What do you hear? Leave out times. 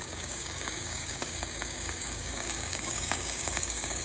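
Eggs and cheddar sizzling steadily between the hot plates of a closed Cuisinart Griddler contact grill.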